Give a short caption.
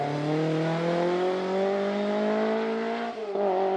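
Rally car engine accelerating hard away, its pitch rising steadily through one long gear.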